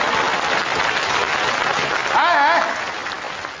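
Studio audience applauding steadily, thinning out and fading after about three seconds. A brief voice cuts through the clapping about two and a half seconds in.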